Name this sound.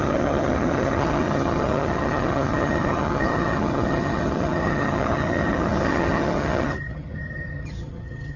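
gas torch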